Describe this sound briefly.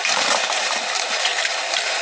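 Saucepans of water and oil-and-beeswax mixture boiling on an electric stovetop.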